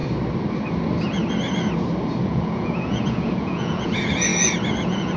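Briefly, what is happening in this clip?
Tram running along straight track, heard from inside the driver's cab: a steady rumble, with short wavering high whines coming and going a few times.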